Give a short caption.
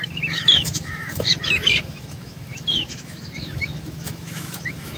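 Grey francolin chicks peeping.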